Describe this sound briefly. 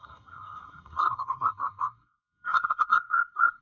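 Zebra doves (perkutut) singing.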